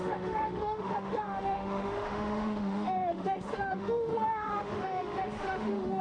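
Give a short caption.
In-car sound of a Peugeot 106 rally car's four-cylinder engine driven hard on a special stage. The revs rise and fall with the corners.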